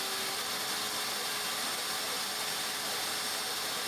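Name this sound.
vacuum motor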